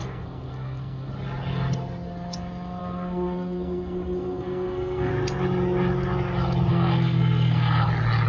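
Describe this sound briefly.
Gamebird GB-1 aerobatic monoplane's propeller and six-cylinder Lycoming engine droning through aerobatic manoeuvres, its pitch shifting as the power changes.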